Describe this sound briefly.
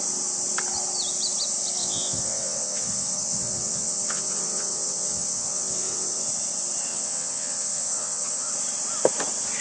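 Steady high-pitched insect chorus, with scattered faint bird calls.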